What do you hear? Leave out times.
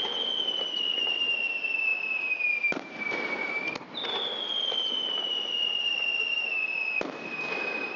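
Fireworks display.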